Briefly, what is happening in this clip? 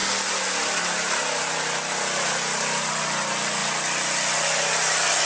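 Lifted mud truck's engine running hard at high, fairly steady revs as it churns through a mud pit, over a dense wash of noise from the spinning tires and flung mud.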